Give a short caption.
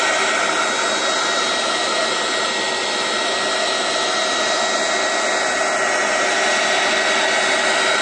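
Handheld craft heat gun running steadily, blowing hot air to dry wet watercolour paint on paper: a rush of air with a steady high whine from its fan motor.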